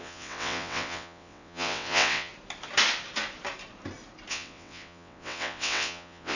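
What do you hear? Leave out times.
Irregular clicks, knocks and rattles of hard plastic as the covers and parts of an HP LaserJet P3005 laser printer are handled and fitted, in clusters with short pauses between them.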